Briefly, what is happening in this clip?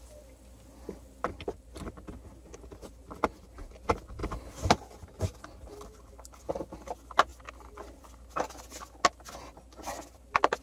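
Light, irregular clicks and taps of a hammer drill's plastic housing halves being handled and pressed together around the new cord.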